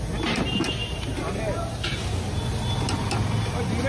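Steady low rumble of passing road traffic, with a few sharp clinks of a steel serving spoon against steel pots, two close together about half a second in and two more about three seconds in.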